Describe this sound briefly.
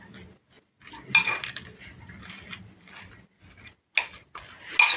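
Metal spoon clinking and scraping against a glass bowl while mixing emmer flour and sourdough starter into dough.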